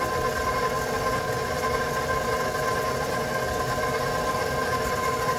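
Bowl-lift stand mixer running at low speed, its motor giving a steady whine as the flat beater churns stiff pâte à choux dough to work in an egg.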